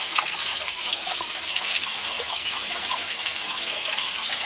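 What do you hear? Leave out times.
Shallow forest stream trickling steadily over rocks, with the small splashes of rice being washed by hand.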